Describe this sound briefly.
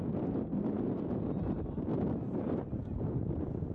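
Wind buffeting the microphone: a loud, gusty rush without pitch that rises and falls.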